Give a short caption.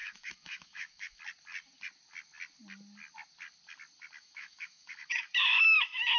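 Domestic ducks quacking in a rapid, regular run of short calls.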